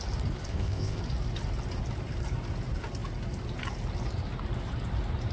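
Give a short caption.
Wind rumbling on the microphone, wavering in strength, over rain falling on a pond.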